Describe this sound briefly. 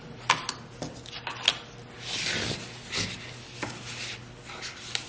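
Hardcover book being handled: paper pages turning and rustling, with a few sharp taps as the book and its cover are moved.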